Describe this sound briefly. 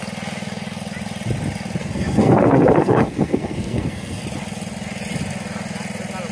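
A small engine running steadily with a low hum.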